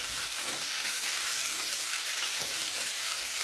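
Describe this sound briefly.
A few knife strokes on a wooden cutting board.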